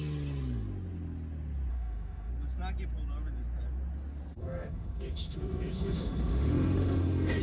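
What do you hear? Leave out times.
Old minivan's engine heard from inside the cabin while driving, a steady low rumble with the engine note climbing and dropping several times as it accelerates and shifts gears.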